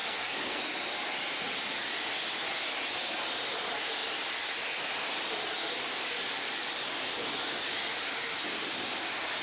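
Several radio-controlled trucks racing on an indoor dirt track, their motors and tyres blending into a steady, dense hiss with no single car standing out.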